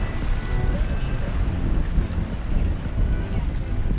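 Wind buffeting the microphone, a steady low rumble, with faint voices of beachgoers in the distance.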